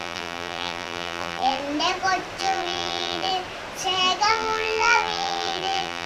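A young girl singing solo without accompaniment, in long held notes; she starts about a second in.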